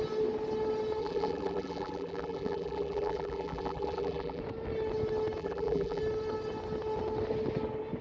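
A train horn held in one long, steady note over the loud rush of wind and wheels on rail, heard from an open coach door as the train runs through a station at speed.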